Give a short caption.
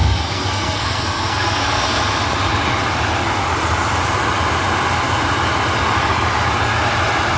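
Plasser & Theurer 08-32 U ballast tamping machine working on new track.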